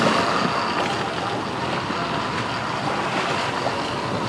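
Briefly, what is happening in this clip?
Water rushing and splashing along the hull of a Pearson 35 sailboat moving under sail, with wind buffeting the microphone.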